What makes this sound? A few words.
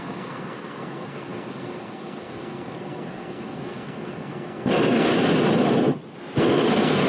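balloon burner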